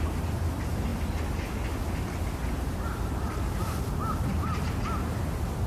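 A bird calling: a run of about six short, arched notes, roughly two to three a second, then one louder, harsher call near the end. A steady low rumble lies underneath.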